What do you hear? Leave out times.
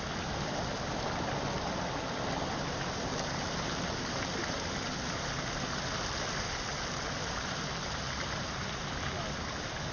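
Steady rushing splash of a pond's spray fountain.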